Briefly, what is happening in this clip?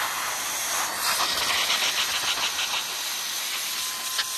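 Handheld electric air blower running steadily: a loud rush of air with a thin motor whine, blowing dust out of an open amplifier chassis.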